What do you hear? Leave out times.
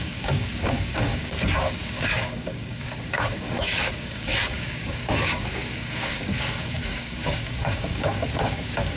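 Fried rice sizzling in a frying pan while a spatula stirs and turns it: a steady frying hiss with irregular clicks and scrapes of the spatula against the pan.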